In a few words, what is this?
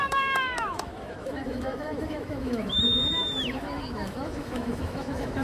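cheering spectators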